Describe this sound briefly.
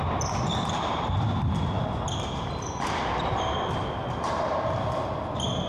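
Badminton rackets striking the shuttlecock in sharp, irregular cracks, and sneakers squeaking on the wooden court floor, in a large echoing sports hall, with low voices.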